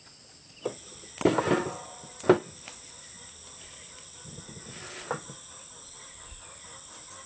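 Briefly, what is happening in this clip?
Insects chirping steadily in an even pulse, with scattered small clicks and taps of knife work.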